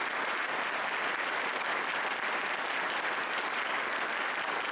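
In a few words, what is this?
applause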